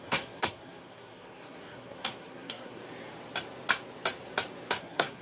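Blacksmith's hammer striking hot 5/16-inch round steel stock on an anvil with glancing blows, rolling the tip into a scroll. Three quick blows, a pause of about a second and a half broken by one lone blow, then a steady run of about three blows a second.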